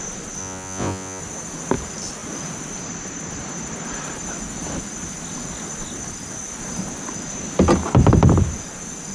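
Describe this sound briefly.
Steady high-pitched chorus of insects droning without a break.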